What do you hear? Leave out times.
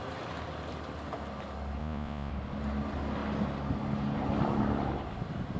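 Komatsu PC200LC hydraulic excavator's diesel engine running under load as it swings and dumps rubble.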